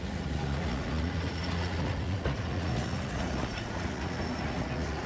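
Vintage tram, B.K.V.T. No. 1074, passing close by: a low rumble of wheels on rails and traction running gear, loudest about halfway through as it goes past.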